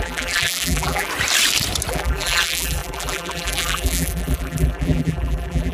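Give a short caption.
Shallow river water splashing and sloshing in irregular bursts, over a low rumble of wind on the microphone.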